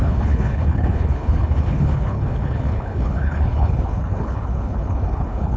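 Low, steady rumble of a train approaching in the distance. About four seconds in it gives way suddenly to quieter outdoor background, and a single sharp click comes near the end.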